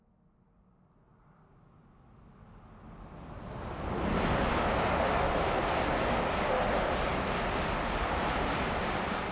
ICE station, Limburg an der Lahn, Deutschland - ambience, high speed train passing-by
Limburg Süd, ICE train station only for high speed ICE trains, two of them passing-by at 300km/h.
(Sony PCM D50)